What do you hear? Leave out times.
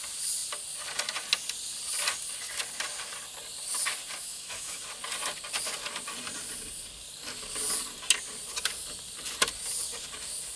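A steady, high, pulsing insect chorus.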